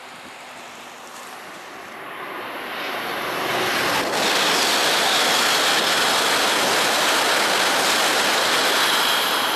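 Tohoku Shinkansen train (red E6 cars coupled to an E5) passing at speed: a rushing noise that swells over about two seconds, holds, then fades near the end as the train runs away. A faint high whine rides over it while it is loudest.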